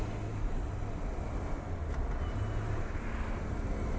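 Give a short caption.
Yamaha Fazer motorcycle engine under way.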